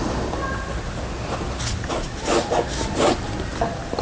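Ballpoint pen writing on paper: faint scratching strokes as a word is written and a box drawn around it, the strokes busiest in the second half.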